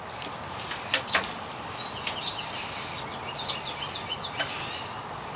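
A few light clicks and taps of a fork against a plate of fried eggs and bacon as food is cut and picked up, with faint bird chirps in the background.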